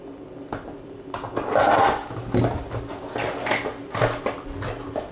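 A trading-card pack being slit open with a small cutter and the cards slid out: a series of short crinkling, scraping rustles of wrapper and card stock, the loudest about one and a half seconds in.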